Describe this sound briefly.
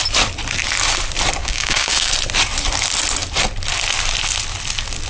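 Floam slime, foam beads packed in sticky slime, crunching and crackling as hands knead, stretch and squeeze it, in a dense, continuous stream of fine crackles.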